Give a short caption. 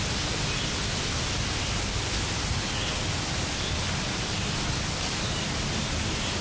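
Steady, even hiss of outdoor background noise, with no distinct sound standing out.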